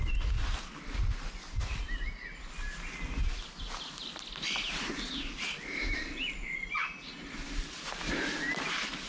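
Outdoor birdsong: birds chirping in short, twittering phrases now and then, with faint footsteps and a few light clicks and low thuds.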